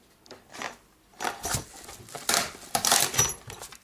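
Metal clock-repair hand tools clattering and clinking in a plastic box as they are rummaged through for the let-down tool: a handful of sharp rattles over about two seconds, with a brief bright metallic ring near the end.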